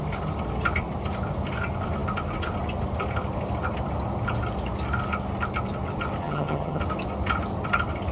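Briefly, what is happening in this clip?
Steady rain on a corrugated metal roof, heard from underneath: an even hiss of rain with many scattered, sharper ticks of single drops.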